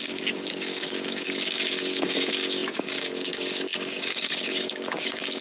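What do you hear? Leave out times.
Soapy water sloshing and splashing in a plastic basin as a plastic children's bicycle wheel and parts are washed by hand and scrubbed with a sponge, with many small clicks and knocks. A steady low hum runs underneath.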